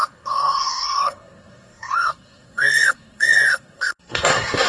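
A dog whining in a string of high-pitched whines: some short and arching up and down, one held level for nearly a second. About four seconds in it breaks off into a burst of loud noise.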